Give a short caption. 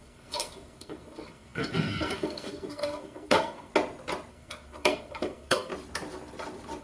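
Hand work on a sheet-metal electrical box with a screwdriver.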